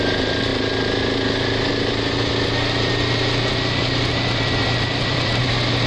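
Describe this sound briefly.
Vehicle engine running steadily while driving along a dirt road.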